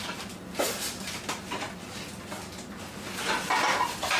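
Off-camera rummaging through kitchen storage: a knock about a second in, a few light clicks, then a louder run of clattering and rustling near the end.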